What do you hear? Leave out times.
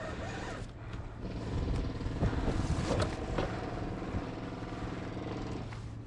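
A motorboat engine running with a steady low hum.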